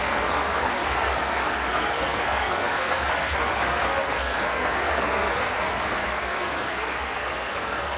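Live audience applauding steadily, then fading away over the last few seconds.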